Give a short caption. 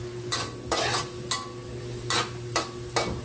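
Metal spatula scraping and clinking against a metal wok as chopped garlic is stir-fried in oil, with a steady sizzle underneath.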